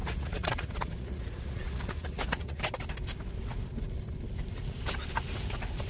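Wooden spatula clicking and scraping against a wok as sliced radish and squash are stir-fried, irregular small clicks over a steady low rumble.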